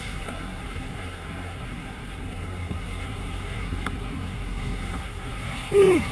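Yamaha outboard motor running at trolling speed, a steady low hum with water and wind noise over it. A brief voiced sound, like a short 'hm', rises and falls about six seconds in.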